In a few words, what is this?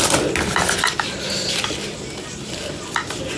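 plastic packaging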